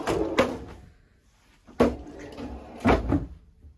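A pull-out galley drawer on metal runners sliding open and shut, with sharp knocks as it reaches its stops, in two rounds.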